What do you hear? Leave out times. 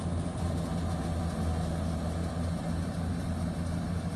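Yanmar rice combine harvester running steadily as it harvests, a constant low engine hum that slowly fades as the machine moves away.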